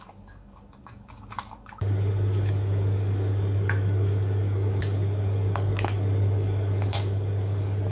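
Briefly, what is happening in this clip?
A kitchen knife taps on a plastic cutting board.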